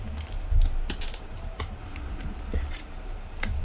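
Irregular light clicks and scrapes of plastic as a trading card is worked into a clear plastic card holder, with a few soft low thuds of handling.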